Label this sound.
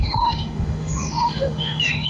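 birds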